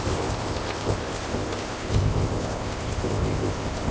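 Steady ambient rain falling, with faint scattered drop ticks.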